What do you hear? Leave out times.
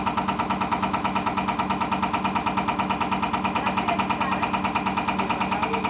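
Hartridge cam box test bench running a Cummins ISX diesel injector at 550 rpm during its automated purge test. It makes a rapid, even mechanical clatter over a steady hum.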